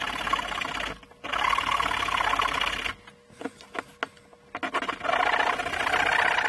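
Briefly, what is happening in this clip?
Swiss Army knife saw blade cutting through a grey plastic enclosure: long runs of fast back-and-forth rasping strokes with brief pauses.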